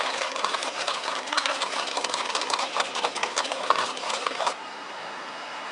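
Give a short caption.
Hooves of several Icelandic horses clattering and crunching on gravel as they pass close by, a fast stream of clicks over a faint steady hum.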